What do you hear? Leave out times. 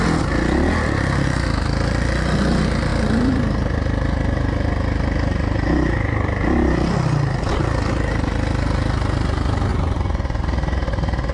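Suzuki motocross bike engine being ridden hard, revving up and dropping back over and over as the throttle opens and closes.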